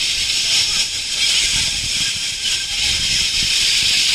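Steady hiss of water spraying and pouring from a water-park play structure. It is fainter in the middle and rises again near the end, over a low uneven rumble.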